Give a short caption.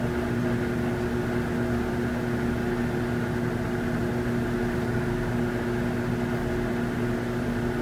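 Steady low electrical hum over a soft hiss of room noise, with a few faint ticks.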